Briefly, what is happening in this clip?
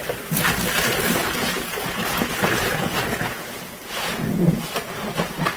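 Wet sponges full of Pine-Sol and Pinalen suds squeezed and wrung in gloved hands, squelching and crackling, with soapy liquid dripping and splattering back into a plastic tub. It comes in two bouts of squeezing.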